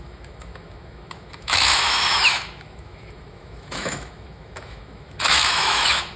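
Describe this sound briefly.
A cordless drill with a driver bit spins out the side cover bolts of a small kart engine one after another.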